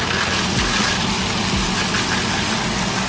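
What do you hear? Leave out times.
Shrimp sizzling in hot oil in a frying pan.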